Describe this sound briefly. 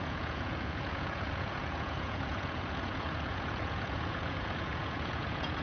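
Vintage tractor engines running steadily, the nearest one pulling a mounted plough through the field.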